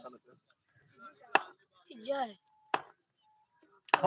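Two sharp knocks about a second and a half apart, with brief faint shouts from players before and between them.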